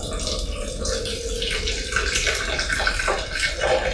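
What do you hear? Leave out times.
Wort running from the valve of a picnic-cooler mash tun and splashing into a plastic bucket, the first cloudy runnings drawn off for recirculation. A few light knocks come first.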